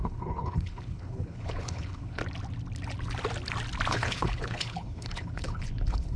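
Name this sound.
water splashing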